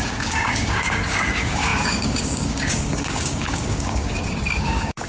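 Miniature Schnauzers eating dry kibble from bowls: scattered crunching and clicking as they chew. Near the end, a short high-pitched squeal from nursing puppies.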